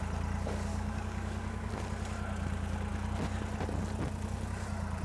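Farm tractor engine running steadily at low speed while pulling a poly-pipe laying rig, with a few faint scrapes of a shovel in dry dirt about two-thirds of the way through.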